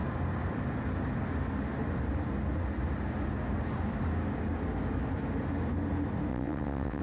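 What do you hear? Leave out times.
Inside a Metro-Cammell M-Train electric multiple unit pulling away and running: a continuous rumble of wheels and traction equipment that grows a little louder.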